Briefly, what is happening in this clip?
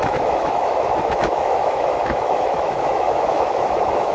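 Passenger train running at speed, heard from inside the carriage: a steady rumble of wheels on rail with scattered faint clicks.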